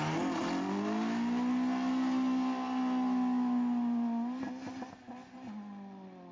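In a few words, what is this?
car engine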